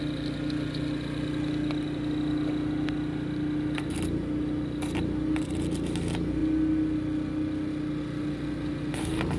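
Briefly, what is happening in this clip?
Philking 4200 inverter generator engine running steadily under a heavy welding-machine load.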